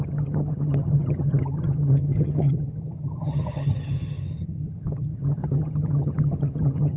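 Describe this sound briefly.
Underwater sound of a swimmer moving through shallow water: a steady low rumble of water around the camera.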